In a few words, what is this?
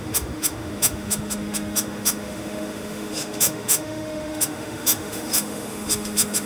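scraping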